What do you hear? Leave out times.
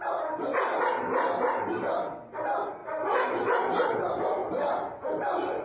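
Several shelter dogs barking over one another, rapid overlapping barks with hardly a pause.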